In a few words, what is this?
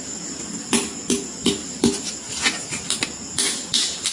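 plastic toy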